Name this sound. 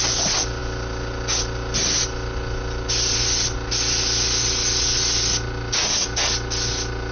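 air compressor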